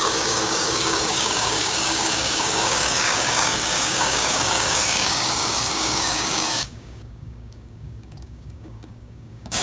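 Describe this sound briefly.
Aerosol can of shaving-cream foam spraying in long steady bursts.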